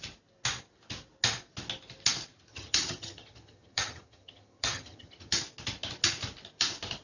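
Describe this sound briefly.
Fast typing on an external computer keyboard: rapid runs of key clicks with short pauses between them, at about 60 words a minute during a timed typing test.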